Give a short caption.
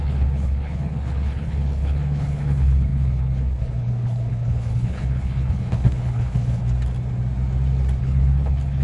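Vehicle engine running with a steady low rumble, heard from inside the cabin while driving up a dirt mountain track under a load of long pipes.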